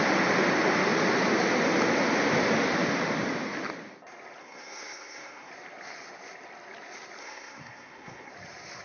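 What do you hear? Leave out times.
Steady rush of water from the Vauréal waterfall.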